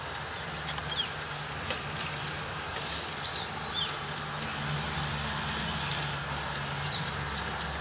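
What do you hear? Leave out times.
Steady hiss of rain, with small birds giving short, high chips and squeaky calls scattered throughout.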